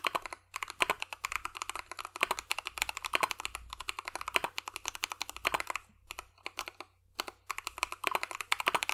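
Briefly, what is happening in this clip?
Continuous typing on a KBD75v2 aluminium-case mechanical keyboard with lubed Fekker Panda tactile switches (Holy Panda clones) and PBT keycaps: rapid keystroke clacks with a few brief pauses.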